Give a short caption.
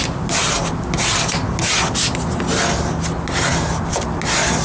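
Hand squeegee and fingers rubbing and scraping over a vinyl decal's transfer tape on car window glass, pressing out the soapy water left behind the decal. It comes as a string of short strokes, with a few sharp ticks among them.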